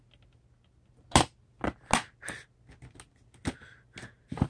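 Plastic DVD cases being handled, opened and snapped shut: a loud snap about one and a half seconds in, then about half a dozen lighter clicks and clacks.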